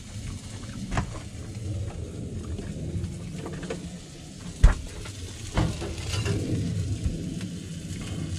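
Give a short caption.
Hot dogs sizzling steadily in a cast iron frying pan.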